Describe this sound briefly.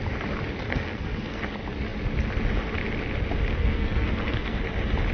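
Bike tyres rolling fast over dirt and gravel, with a steady crunching rumble and wind buffeting the handlebar-mounted microphone.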